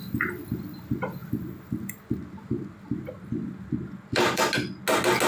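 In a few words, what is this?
pouring water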